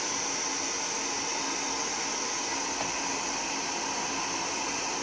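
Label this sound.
hair dryer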